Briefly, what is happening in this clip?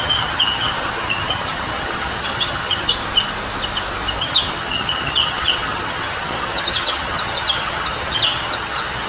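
Baby chick peeping.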